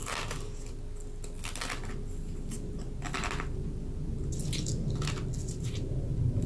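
Close mouth sounds of chewing and biting fried corn dog batter off its wooden stick, a few small crunches and clicks. Near the end a low rumble builds: a military helicopter passing over.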